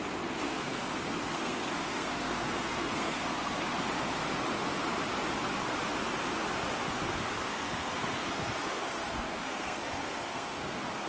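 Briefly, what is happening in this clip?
Creek rushing over rocks in white-water rapids: a loud, steady rush of water.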